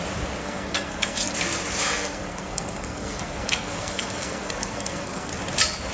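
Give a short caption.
Thick bone-in beef steaks sizzling on a grill over wood embers, with many sharp crackles as fat drips into the embers and flares up. A steady low hum runs underneath.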